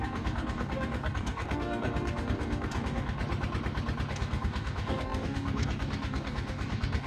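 Boat engine running steadily at sea, a fast even pulsing with a sharp tick about every second and a half.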